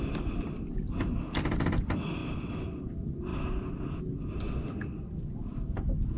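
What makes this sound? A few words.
fishing reel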